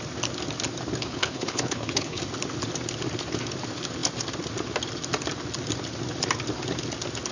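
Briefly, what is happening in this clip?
Typing on a laptop keyboard: soft, irregular key clicks, over a steady low hum underneath.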